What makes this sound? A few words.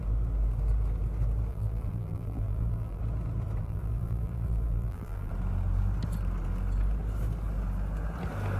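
tyre deflation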